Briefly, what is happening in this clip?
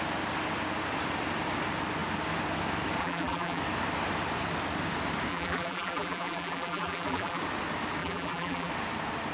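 Motorboat engine throttling up.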